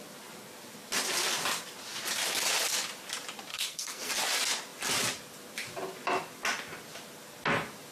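Crinkling of a plastic cake wrapper being handled, mixed with knocks and clicks of a kitchen cupboard and the things on its shelves. A cupboard door shuts with a sharp click near the end.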